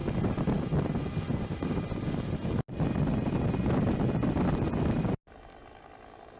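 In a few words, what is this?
powerboat engine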